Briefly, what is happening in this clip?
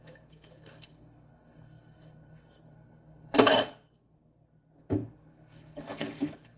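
Plastic cups being hand-washed with a soapy sponge: scattered light knocks and rubbing.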